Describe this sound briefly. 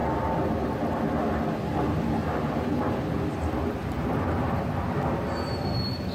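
Jet airliner passing overhead: a steady rumble with engine whine that falls slowly in pitch as it goes by.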